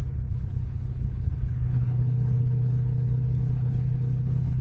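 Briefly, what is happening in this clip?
Ford Fox-body car's engine running at a steady cruise, heard from inside the cabin as a constant low drone.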